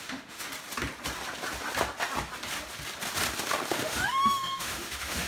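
French bulldog scrabbling about on a vinyl floor, its claws clicking and scuffing irregularly. About four seconds in it gives one short, rising howl-like yowl.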